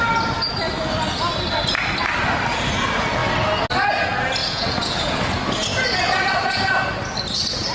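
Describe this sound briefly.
A basketball bouncing on a hardwood gym floor during play, with indistinct voices of players and spectators echoing in a large hall.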